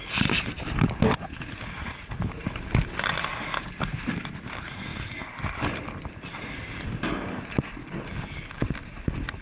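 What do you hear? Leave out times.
Handling noise on a helmet-mounted camera: irregular knocks, bumps and rubbing from a firefighter's gloves, hose and turnout gear as he moves, with a few short bursts of rushing noise.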